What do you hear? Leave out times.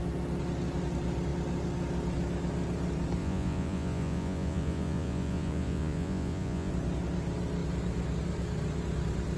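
Small gasoline engines of portable pumps running steadily under load, dewatering the flooded hull, with a pulsing low throb.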